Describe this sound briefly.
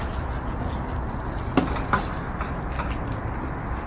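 A spoon scooping pieces of salmon head out of a stainless steel pot of adobo sauce.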